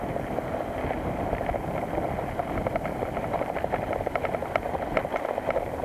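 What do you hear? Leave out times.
Mountain bike descending fast on a loose gravel road: a steady rush of wind over the camera's microphone mixed with tyres grinding over gravel and small rattles from the bike on the rough surface.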